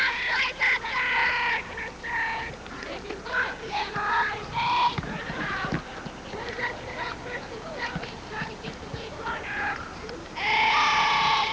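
High-pitched voices shouting and cheering in short calls, with a longer, louder shout about ten and a half seconds in.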